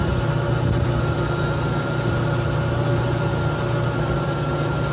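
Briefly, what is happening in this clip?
Level crossing warning signal ringing steadily with the barriers down, several fixed tones over a steady low hum.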